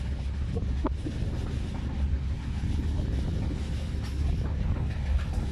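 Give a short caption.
A passenger train running at speed, heard from an open window: a steady rumble of wheels on rail with wind rushing over the microphone.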